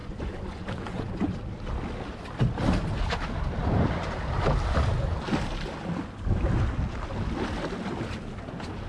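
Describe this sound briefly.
Wind buffeting the microphone and water sloshing against a boat's hull, with scattered short knocks throughout.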